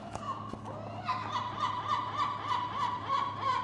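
Gull calling, a rapid series of repeated high cries about four a second from about a second in.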